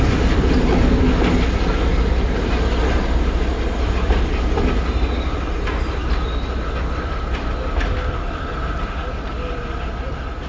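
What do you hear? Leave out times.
A passenger train's coaches rolling past, their wheels clicking over the rail joints.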